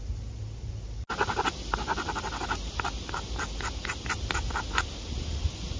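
Small knife blade whittling a small carved piece of wood or reed: a quick run of about a dozen short scraping strokes, roughly three a second, starting about one and a half seconds in and stopping a little over a second before the end.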